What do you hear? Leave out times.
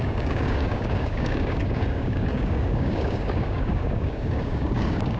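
Steady wind rumble on the microphone of a mountain bike being ridden along a rough trail, with tyre noise and many small knocks and rattles from the bike.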